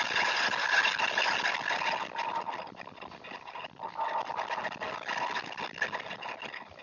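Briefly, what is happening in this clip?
Shelby Mustang's V8 engine running hard at high speed during a track lap, heard inside the cabin through an action camera's microphone.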